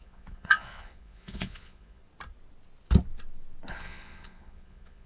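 Scattered clicks and knocks of a steel screwdriver and hands against the metal body of an Autolite 4100 carburetor on a cardboard-covered bench, as the secondary venturi screw is worked loose; a sharp click just under half a second in is the loudest, and a heavier knock comes a little past two and a half seconds in.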